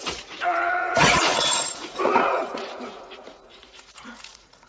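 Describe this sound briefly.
A man's wordless grunts and moans.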